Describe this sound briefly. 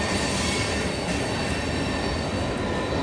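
Freight train's container wagons rolling past close by.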